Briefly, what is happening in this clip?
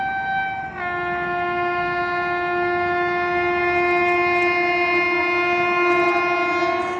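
Indian Railways 22692 Bengaluru Rajdhani express sounding its locomotive horn in long blasts as it approaches at full speed.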